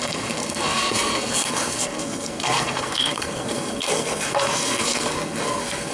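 Cream being stirred into simmering spinach in a metal pot, the utensil knocking sharply against the pot about four times midway, over a steady low simmering sizzle.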